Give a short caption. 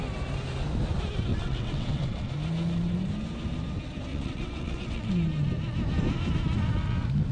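Traxxas TRX4 RC crawler's electric drive motor and gearbox whining as it climbs a rock. The pitch rises and falls several times as the throttle is worked, over a steady low rumble.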